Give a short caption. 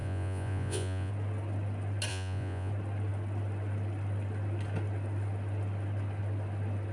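A pot of stew simmering under a steady low hum. A few sharp metallic clicks and knocks come as a can of sardines is emptied into the pot and knocked against it.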